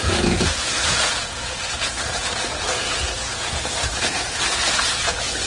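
Paper towel rubbed around a porcelain sink's drain flange, wiping away squeezed-out silicone: a steady rustling hiss.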